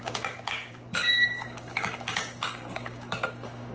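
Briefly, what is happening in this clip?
A spoon clinking and scraping against a glass mixing bowl while stirring a thick cheese sauce.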